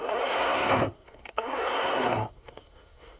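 EGO 56-volt brushless chainsaw in an oak log, running in two short bursts, its motor speeding up and running down each time as the nearly empty battery gives out.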